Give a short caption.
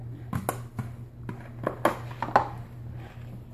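A dog chewing on an empty plastic Coke bottle: the plastic crackles and crinkles in quick, irregular crunches as the dog bites and works at the cap. A steady low hum runs underneath.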